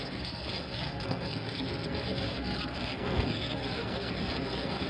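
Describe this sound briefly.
Kobelco SK200 excavator's diesel engine running as the machine swings and digs.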